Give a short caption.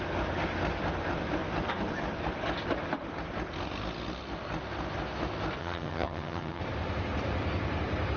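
Diesel pulling tractor in a Case IH MX240 body idling loudly at the line while hooked to the sled.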